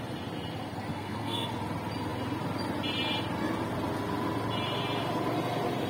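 Motorcycle engine running while riding along a busy street, with steady traffic noise around it. A short high beep repeats about every second and a half.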